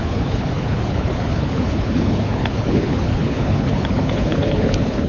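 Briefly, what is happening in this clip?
Steady low rumbling background noise outdoors in woodland, with a few faint clicks and ticks.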